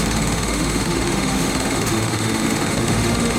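Detroit Diesel 12V71 two-stroke V12 diesel engine running at a steady speed.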